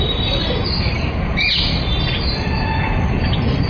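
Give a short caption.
Green parrots calling in a tree: many short shrill chirps with a few harsh screeches scattered through.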